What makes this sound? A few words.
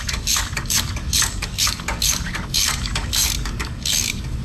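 ratchet wrench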